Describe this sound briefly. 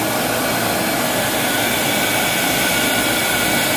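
Handheld craft heat gun blowing steadily, its motor giving a faint high whine over the rush of air, as it dries wet paint.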